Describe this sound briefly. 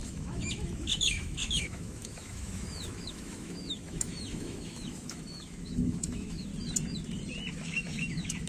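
Small birds chirping.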